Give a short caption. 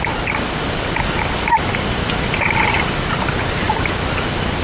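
Underwater ambience heard through a camera housing.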